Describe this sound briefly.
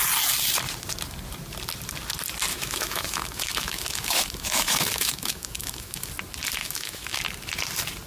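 Thin plastic film wrapper of a convenience-store rice ball being torn and peeled off, crinkling in several bursts with sharp little snaps of the film between them.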